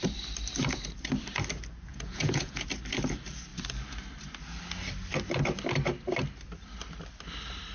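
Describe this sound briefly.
Irregular metal clicks, clacks and rattles in clusters with short pauses, from hands working at a VW T4 van's handbrake lever and its ratchet mechanism, over a steady low hum.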